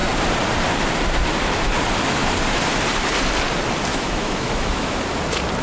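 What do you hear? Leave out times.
Ocean surf.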